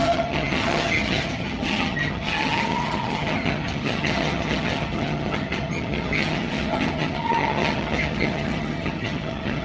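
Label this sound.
freight train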